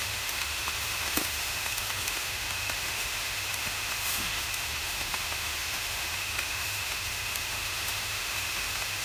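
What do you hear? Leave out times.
Steady rain falling on a tarp shelter and the wet forest floor, with scattered sharper drips among the even patter.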